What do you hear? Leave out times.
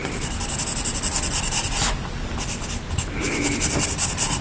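Coloured pencil scratching lightly on paper in quick, short hatching strokes, faint and close.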